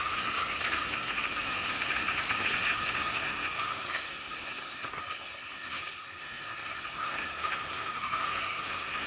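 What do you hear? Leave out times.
Honda Transalp's V-twin engine running as the motorcycle rides slowly through town.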